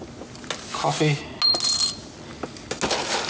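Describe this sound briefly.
Whole coffee beans tipped from a metal spoon into a glass jar, rattling and clicking against the glass in a couple of pours with scattered single clicks between them.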